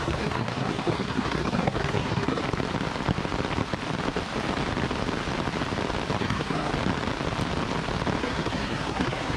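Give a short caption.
Heavy rain falling steadily, an even, unbroken hiss of drops.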